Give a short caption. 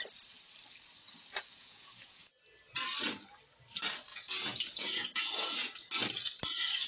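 Raw pork pieces hit hot oil in a steel wok and start sizzling loudly, the sizzle easing slowly as they fry. A metal spatula begins scraping and clacking against the wok.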